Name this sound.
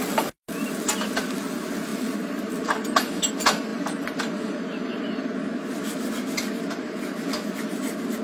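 hammer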